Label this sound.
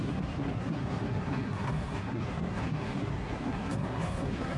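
steam train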